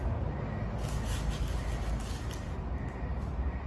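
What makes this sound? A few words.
hand tool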